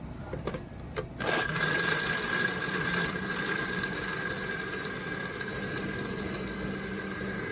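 A few clicks, then a small motor starts abruptly about a second in and runs steadily with a thin high whine over a lower hum.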